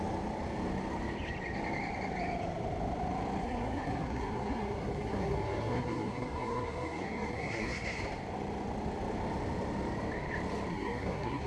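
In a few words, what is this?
go-kart engine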